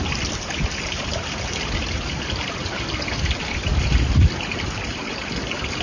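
Water trickling and running steadily in a small open channel. A brief low thud comes about four seconds in, with a smaller one near the start.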